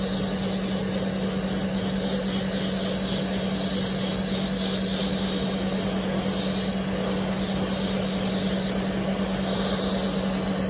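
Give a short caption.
Picosecond laser firing repeatedly as its handpiece passes over the skin: a fast run of snapping ticks, over a steady low hum.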